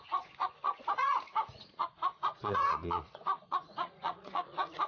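A flock of domestic chickens (Bangkok fighting cocks, pelung and kampung birds) clucking, short clucks coming several times a second and overlapping.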